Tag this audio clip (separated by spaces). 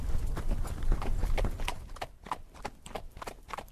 carriage clop field-recording gallop hooves horse horses